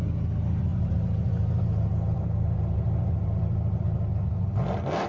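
Pickup truck's engine idling with a deep, steady, evenly pulsing rumble. About five seconds in, a brighter, louder sound cuts in over it.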